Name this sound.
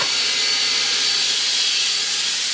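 steam locomotive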